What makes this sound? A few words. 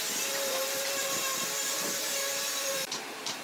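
machinery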